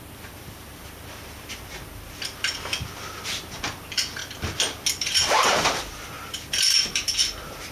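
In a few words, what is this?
clinking objects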